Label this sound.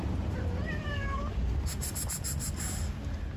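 cat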